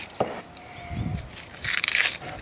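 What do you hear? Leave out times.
A kitchen knife cutting tomatoes on a wooden cutting board: irregular knocks of the blade against the board, a few sharper than the rest, with soft rubbing and handling sounds between them.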